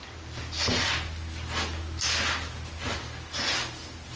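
A spoon stirring wet granulated sugar in a stainless steel mixing bowl: three gritty scraping strokes, one with a sharp click of the spoon on the bowl about two seconds in.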